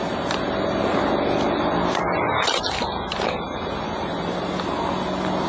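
Sharp clicks and knocks from handling a camcorder, one about half a second in and three close together between two and three and a half seconds in, as the camera is moved and its settings changed. Under them a steady outdoor rumble with a vehicle engine slowly growing louder.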